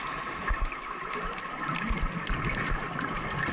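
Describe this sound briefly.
Underwater sound on a scuba dive.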